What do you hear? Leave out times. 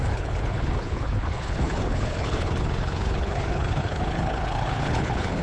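Go-kart engine running hard over a steady low rumble.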